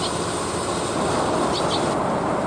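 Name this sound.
bird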